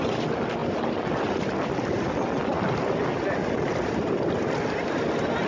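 Steady wind buffeting the microphone over the wash of shallow surf running up the beach.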